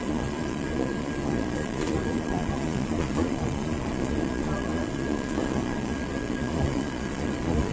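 Passenger train rolling slowly, heard from an open coach door: a steady rumble of the coaches on the track, with a thin steady whine above it and a few faint clicks.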